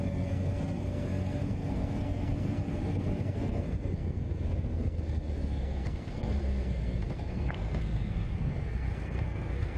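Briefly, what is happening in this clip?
Suzuki GSX1400's inline-four engine running under way, heard from on the bike with wind and road noise.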